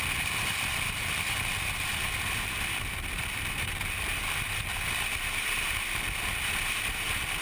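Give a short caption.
Steady wind rush and buffeting on a camera mounted outside a BMW driven at track speed, with the car's engine running underneath.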